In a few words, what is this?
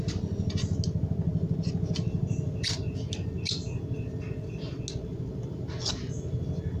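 fire lighting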